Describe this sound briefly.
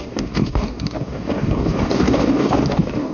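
Mountain bike descending a rough, rocky dirt trail at speed: tyres rolling over dirt and stones, with frequent short knocks and rattles from the bike over the bumps.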